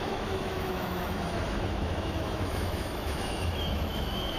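TTC Bombardier T1 subway car running, heard from inside the car: a steady rumble of wheels on rail with motor and track noise. Faint high wheel squeal comes in during the second half.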